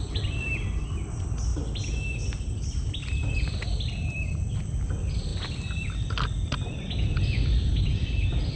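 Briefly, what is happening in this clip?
Birds calling repeatedly in a mangrove wetland.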